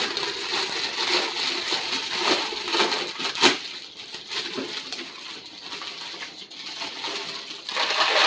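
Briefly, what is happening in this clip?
Mylar and plastic bags rustling and crinkling while dry rolled oats are handled.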